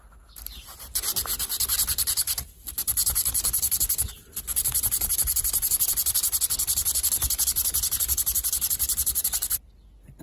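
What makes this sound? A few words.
spray can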